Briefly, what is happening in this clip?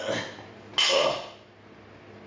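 A man breathing hard after a set of heavy barbell clean and presses.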